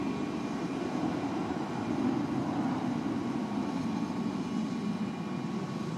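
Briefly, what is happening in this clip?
A jet airliner's engines rumbling steadily as it climbs away after take-off, heard from a distance, with a faint steady whine over the rumble.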